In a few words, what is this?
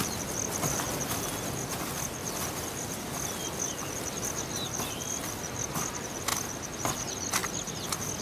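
ostrich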